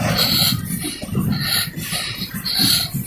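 Footsteps of someone walking on a hard tiled floor, about two steps a second, each step a short scuffing sound over a low background rumble.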